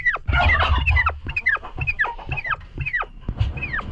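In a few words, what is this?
turkey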